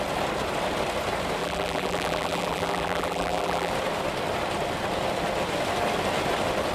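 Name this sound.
rain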